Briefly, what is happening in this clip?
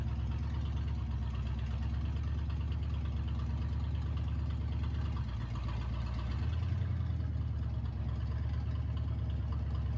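Ford Explorer's V8 engine running as the SUV is driven slowly on its front wheels only, with the rear axle removed, its engine note rising and falling several times.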